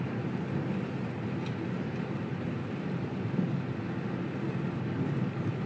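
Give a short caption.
Steady road and engine noise of a moving car, heard from inside its cabin.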